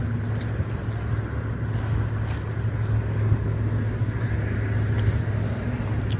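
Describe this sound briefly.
Wind buffeting the microphone as a steady low rumble, with a few faint clicks.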